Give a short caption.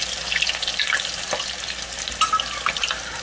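Salmon croquettes frying in hot vegetable oil in a cast-iron skillet: a steady sizzle with many scattered pops and crackles as the patties are turned over with a metal spatula.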